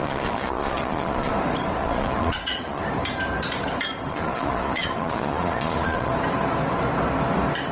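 Chopsticks clicking and clinking against ceramic plates as people eat: a scattered series of light, sharp clicks, the most of them between about two and a half and five seconds in, over a steady background hiss.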